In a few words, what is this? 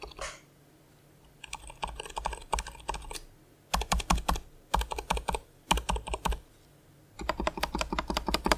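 computer keyboard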